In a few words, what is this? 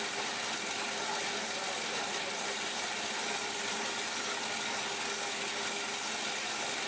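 printing press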